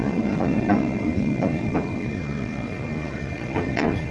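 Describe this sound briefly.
Metro train standing at a station platform.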